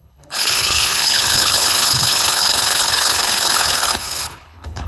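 REMS 22V cordless pipe press tool running through one press cycle, its jaw closing a press fitting onto copper pipe. The motor starts about half a second in, runs steadily for about three and a half seconds, then stops sharply.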